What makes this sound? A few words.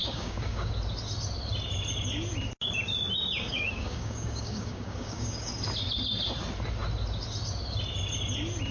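birds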